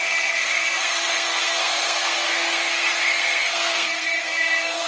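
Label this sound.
router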